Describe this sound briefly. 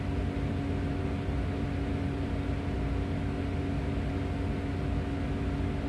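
Steady machinery hum: a low rumble with a couple of constant humming tones over a even hiss, unchanging throughout.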